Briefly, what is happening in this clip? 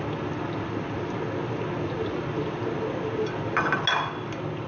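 Sweet potato pieces frying in oil in a pan: a steady sizzle over a low, even hum.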